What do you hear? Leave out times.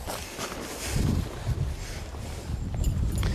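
Zip on a camouflage nylon photography hide being worked to join the additional room to the main door, with the fabric rustling and scraping as it is pulled and handled.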